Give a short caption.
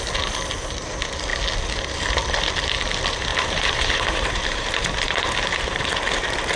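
Bicycle tyres rolling over a gravel trail: a steady crunching hiss peppered with small clicks and pops from the stones.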